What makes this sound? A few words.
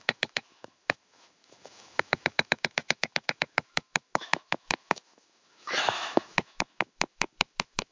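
wood tapping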